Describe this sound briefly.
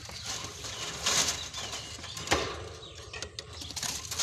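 Green ringneck parakeets in a wooden box, wings flapping and rustling in several irregular bursts.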